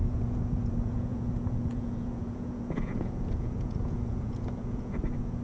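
Bow-mounted electric trolling motor running with a steady, even hum, pushing the boat along after a hooked fish. A couple of faint light clicks come about halfway through and again near the end.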